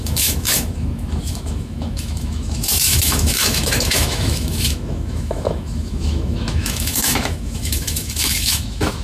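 Paper and card packaging being handled: rustling and crinkling, with a few sharp crackles, the loudest about three seconds in and again near the end, over a steady low hum.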